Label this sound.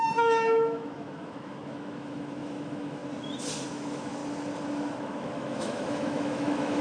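train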